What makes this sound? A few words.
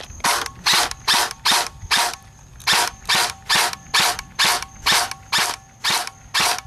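airsoft gun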